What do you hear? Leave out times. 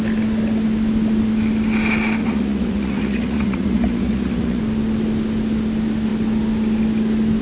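Small boat engine running steadily: a constant low hum with no change in speed.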